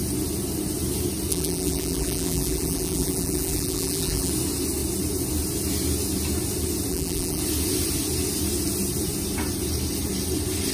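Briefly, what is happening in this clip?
Steak sizzling in butter in a cast-iron skillet over a gas flame, steady throughout.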